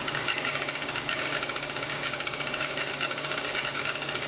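Abrasive-bristle nylon brush wheel (80 grit) spinning on an electric arbor, scrubbing surface rust off a handsaw blade. It makes a steady rasping scrub with a fast flutter over an even hum.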